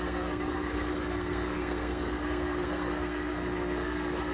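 Aquarium air pump running with a steady hum and faint hiss.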